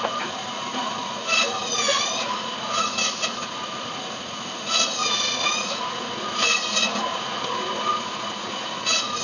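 Electric band saw (meat and bone saw) running steadily while kingfish is pushed through its blade. Several times the cut sets off a louder whining grind whose pitch dips and recovers as the blade bites through the fish.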